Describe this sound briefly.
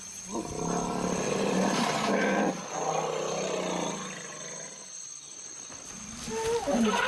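Forest elephants calling.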